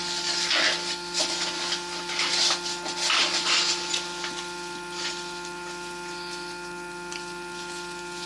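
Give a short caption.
Steady electrical hum of several tones from a sewer inspection camera rig.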